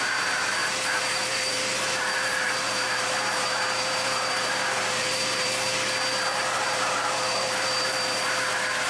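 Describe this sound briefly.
Vacuum cleaner running steadily with a constant whine over the rush of air through its hose. The suction sound shifts now and then as the brush nozzle is drawn through a dog's coat.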